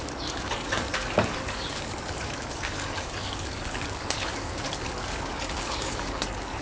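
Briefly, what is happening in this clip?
Running water pouring over tomatoes and greens in a wicker basket as hands rub and rinse them.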